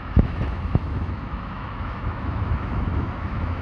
Soundscapes > Urban
A bus passing the recorder in a roundabout. The sound of the bus engine can be heard in the recording Recorded on a Samsung Galaxy A54 5G. The recording was made during a windy and rainy afternoon in Tampere.
bus, driving, engine